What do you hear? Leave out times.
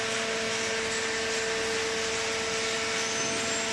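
Horizontal baler's electric motor and hydraulic pump running steadily: a constant machine hum with a hiss over it.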